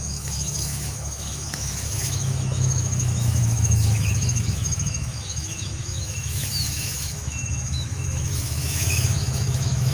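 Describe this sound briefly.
Crickets chirping steadily, high-pitched, under a low rumble that swells and fades.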